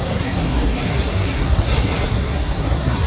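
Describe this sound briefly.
Steady outdoor background noise, a low rumble, with faint scattered bird chirps over it.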